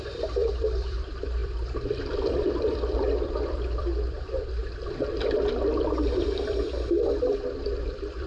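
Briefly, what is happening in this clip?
Underwater in a pool: a scuba diver breathing through a regulator.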